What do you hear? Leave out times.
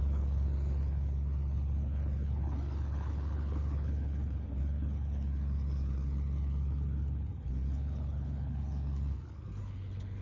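Komatsu D58P crawler bulldozer's diesel engine running under load in a steady low drone.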